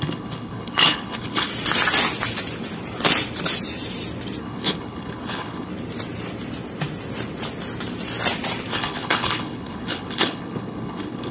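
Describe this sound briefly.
Wooden rolling pin working bread dough on a silicone mat: scattered sharp knocks as the pin is set down or bumps the table, a dozen or so irregularly spaced, with soft rustling in between.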